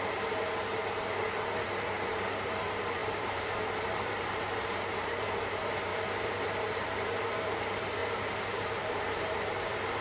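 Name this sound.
machinery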